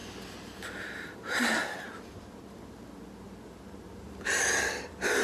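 A man crying, drawing short, sharp sobbing gasps: one about one and a half seconds in, then two close together near the end.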